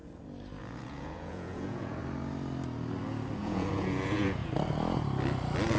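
Motocross bike engine approaching through deep ruts, growing steadily louder, its pitch rising and falling as the rider works the throttle.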